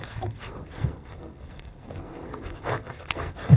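Damp sponge wiping grout off ceramic wall tiles: faint rubbing and scraping strokes with a few small knocks, the knocks a little louder near the end.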